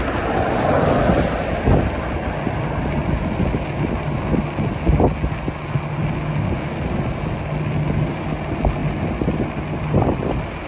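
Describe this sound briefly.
Riding an e-bike along an asphalt street: steady wind on the microphone and tyre noise, with a constant low hum from the bike. A few sharp knocks come through as the bike rides over bumps.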